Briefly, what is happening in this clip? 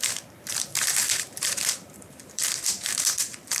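56 mm DaYan GuHong Pro plastic speedcube being turned fast by hand: rapid clacking of the layers, in quick runs with a few short pauses.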